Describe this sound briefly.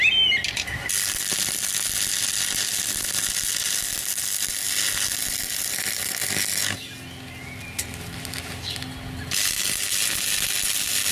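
Stick welding arc crackling and sizzling as steel square tubing is welded, in three runs.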